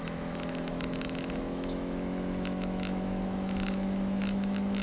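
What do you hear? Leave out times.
Rover 45's 1.6 K-series four-cylinder engine heard from inside the car, accelerating hard through the gears.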